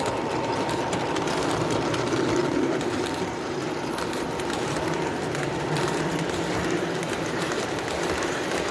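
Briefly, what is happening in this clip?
Lionel O-gauge Santa Fe F3 diesel set pulling a lighted streamlined passenger train past on three-rail track: a steady rumble and clatter of wheels and motors on the rails.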